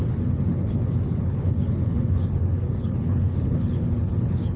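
Steady low rumble of a moving vehicle: engine, tyre and wind noise with no change in pace.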